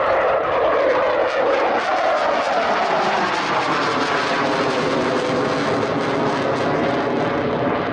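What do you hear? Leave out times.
Radio-controlled Rafale model jet flying overhead. Its engine runs steadily and loudly, and the pitch sweeps slowly up and down as the jet passes and turns.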